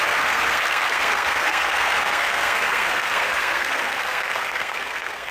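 Large audience applauding, a dense, steady clapping that thins out and fades over the last couple of seconds.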